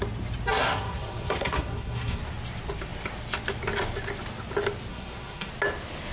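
Metal clinks and taps as a Honda Activa's clutch assembly and drive belt are worked onto the splined shaft, the sharpest knock near the end. A short vehicle horn toots about half a second in, over a low background rumble that fades.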